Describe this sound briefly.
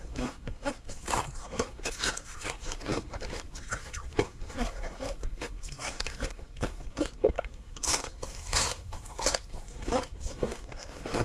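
Close-miked crunching and chewing of ice dusted with matcha powder: a fast, continuous run of crisp crunches.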